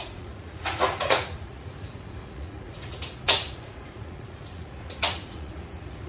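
Screen-fabric eyelets snapping onto the press studs of a portable projection screen frame: a few sharp clicks, three close together about a second in, the loudest about three and a half seconds in, and one more near the end.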